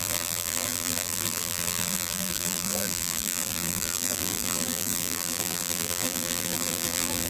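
Onion paste sizzling in hot mustard oil, stirred with a spatula that scrapes and clicks against the pan, with three sharp knocks on the pan near the end.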